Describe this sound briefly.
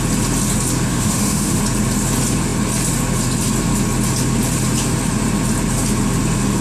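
A steady low mechanical hum, with faint light clicks over it.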